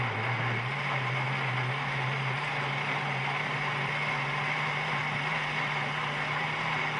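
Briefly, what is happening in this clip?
Countertop blender running steadily, puréeing fresh tomatoes without added water.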